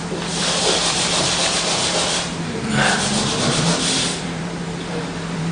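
Scrubbing, hissing strokes across the canvas as the painting is worked: one stretch of about two seconds, then a shorter one about a second later. A faint steady low hum runs underneath.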